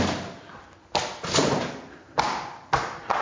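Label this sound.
floor tile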